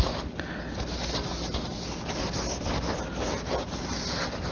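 A rag rubbing back and forth over a painted motorcycle gas tank in repeated strokes, wiping the sanded surface down with mineral spirits to clean it.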